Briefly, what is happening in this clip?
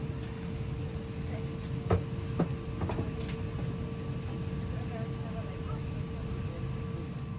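Steady rumble and hiss of an Airbus A350-900's cabin ventilation while the airliner stands at the gate for boarding.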